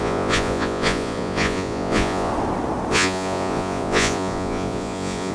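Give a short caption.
Steel garden spade chopping into turf and soil to dig out a dandelion root.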